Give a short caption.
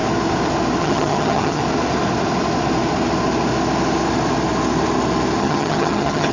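JCB backhoe loader's diesel engine running steadily while the backhoe arm digs into the earth bank.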